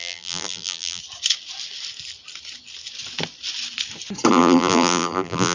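Dry stems, leaves and papery bulb skins rustling and crackling as bulbs are cleaned by hand, with a louder stretch of rustling and handling noise about two-thirds of the way through.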